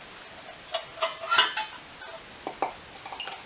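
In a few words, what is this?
baking pan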